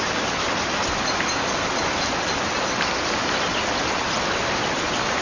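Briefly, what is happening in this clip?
Steady rain, an even hiss with faint scattered drop ticks.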